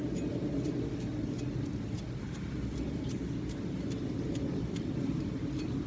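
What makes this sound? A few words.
palette knife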